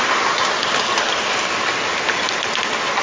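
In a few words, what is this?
background noise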